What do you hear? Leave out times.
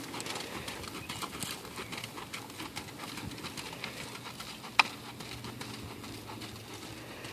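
Quarter Horse gelding's hoofbeats on a sand arena as it is ridden, a rapid run of soft strokes that fades as the horse moves away.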